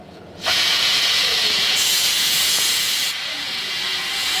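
Chilli powder, garlic and ginger sizzling in hot coconut oil in a pan as they are stirred: a loud, steady hiss that starts suddenly about a second in.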